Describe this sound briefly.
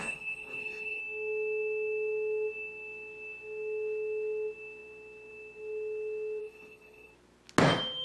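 Two tuning forks struck in turn, each left ringing over the mouth of a water-filled graduated cylinder. The 427 Hz fork's tone swells loud in repeated pulses as the 20 cm air column above the water resonates with it. The slightly higher-pitched fork rings steady and quieter, out of resonance with the tube.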